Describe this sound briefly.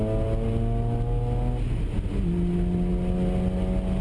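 Mazda RX-7's rotary engine heard from inside the cabin at speed, over steady road and wind noise.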